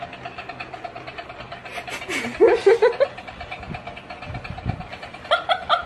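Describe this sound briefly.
A small motor ticking steadily and faintly.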